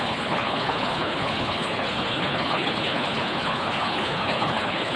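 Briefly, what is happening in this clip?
Heavy rain falling steadily on a wet, puddled paved yard and plant leaves, an even hiss of spatter with a few louder single drops.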